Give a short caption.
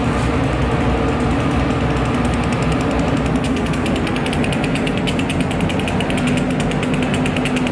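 Freight train running past close by.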